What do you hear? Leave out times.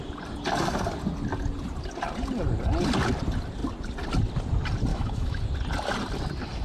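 Water splashing in a bass boat's livewell as a hand gropes for a bass, with scattered knocks against the boat's hatch and hull.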